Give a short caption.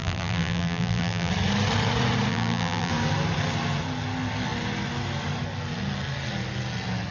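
Demolition derby car engines running loudly, revving up and dropping back several times over a steady rumble.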